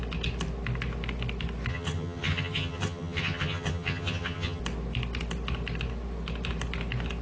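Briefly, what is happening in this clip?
Slow, steady typing on a Gerald65 mechanical keyboard with an acrylic plate and case and lubed Tecsee Blue Velvet linear switches, sitting directly on a bare desk: a continuous, uneven run of keystroke clacks.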